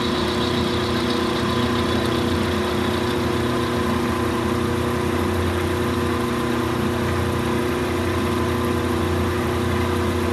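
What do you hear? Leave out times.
Milling machine running with a 5/16-inch end mill cutting a slot into a metal bar: a steady motor hum under the noise of the cut.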